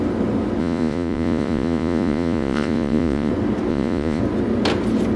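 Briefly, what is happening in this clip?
Pliers and a prying tool clicking and scraping against the thin pressed-metal body of a vintage toy truck as its tabs are bent and parts worked loose.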